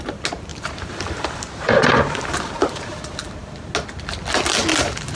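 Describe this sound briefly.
Plastic packaging crinkling and tearing as it is pulled off a small plastic drawer unit, with scattered sharp clicks.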